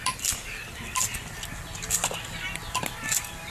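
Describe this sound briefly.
Chickens clucking.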